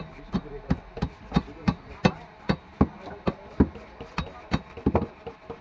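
Tilapia being cut on a boti, the fixed upright Bengali fish-cutting blade: sharp, regular chopping knocks about three a second, which stop about five seconds in.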